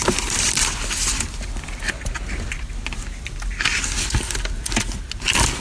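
Paper pages of a K-pop album photobook being turned and handled, rustling in short bursts, with one sharper paper slap near the end.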